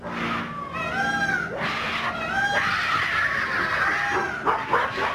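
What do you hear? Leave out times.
Gorillas screaming during a fight between a young female and the dominant silverback: loud, overlapping screams that rise and fall in pitch, almost without pause.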